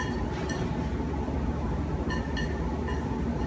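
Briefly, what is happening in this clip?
Wooden chopsticks tapping and scraping against a nonstick frying pan while shaping an omelette, a scatter of light clinks over a steady low background hum.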